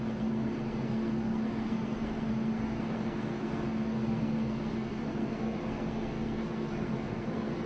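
An MTR A-train standing at the platform, its equipment and air-conditioning giving a steady low hum with two held tones. Near the end comes a knock and then a run of high chime tones as the doors start to open.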